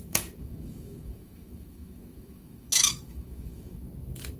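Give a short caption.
Several sharp plastic clicks and taps, irregularly spaced, from a marker pen being handled over a ring-bound planner, its cap worked and the pen tip set to the page.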